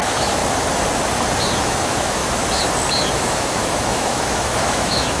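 Birds chirping faintly, short high calls every second or so, some falling in pitch, over a steady low rush of gently lapping water.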